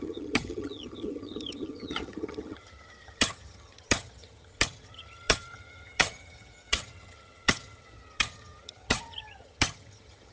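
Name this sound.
chopping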